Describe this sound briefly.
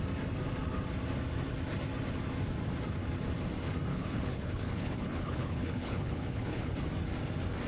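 Motorcycle under way.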